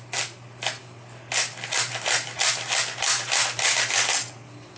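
Plastic layers of a stickerless 3x3 puzzle cube clicking as they are turned by hand: a few scattered clicks, then a quick run of about three a second from about one and a half seconds in. Near the end comes a brief voiced sound from the person turning it, over a steady low hum.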